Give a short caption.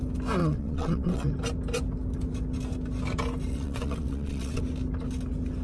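Eating noises, scattered clicks and rustles of chewing and handling food, over a steady low hum.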